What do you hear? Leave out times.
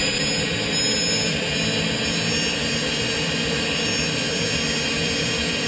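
Benchtop drill press motor running steadily while its 5 mm bit mills out the inside of a block of XPS foam.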